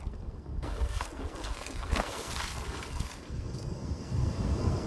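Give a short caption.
Wind buffeting the microphone over shallow seawater.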